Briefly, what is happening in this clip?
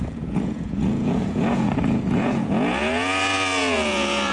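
High-performance sports car and sportbike engines revving hard and accelerating past.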